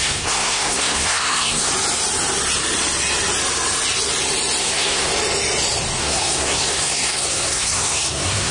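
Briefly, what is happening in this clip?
High-pressure washer jet spraying water onto a car's windows and body panels, a steady hissing spray.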